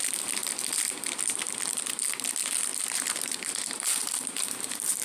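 Plastic snack wrapper crinkling and crackling as it is torn open and handled, a dense run of small crackles with one louder crackle near the end.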